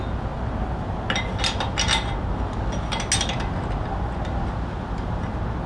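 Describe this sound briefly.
Metal hand tools clinking and clattering against each other and the crankshaft harmonic balancer as they are handled, in scattered bunches of sharp clinks over a steady low background noise.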